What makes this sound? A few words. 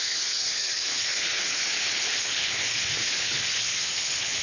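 steam locomotive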